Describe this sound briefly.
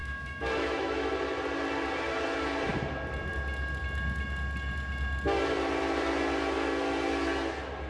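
Union Pacific freight locomotive's air horn sounding four blasts, long, long, short, long: the grade-crossing signal. The last blast cuts off suddenly, and the steady rumble and clatter of the passing freight cars follows.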